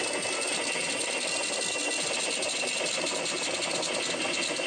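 Butane jet torch lighter burning with a steady hiss and a fast, even flutter in the flame.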